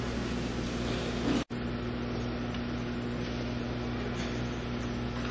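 Steady electrical hum and room noise with a constant low tone. The sound cuts out for an instant about one and a half seconds in.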